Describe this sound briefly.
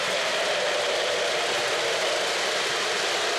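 O-gauge three-rail model freight cars rolling steadily along the track, their metal wheels making an even running noise on the rails.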